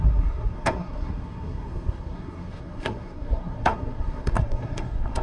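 Interlocking French-style clay roof tiles clacking against each other and the battens as they are set back in place: about five sharp clacks spread over a few seconds, over a low rumble.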